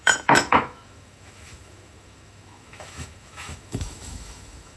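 Three quick, sharp knocks in the first second, then a few fainter taps and clicks: cookware and kitchen things being handled while the wok and cooker are set up for frying.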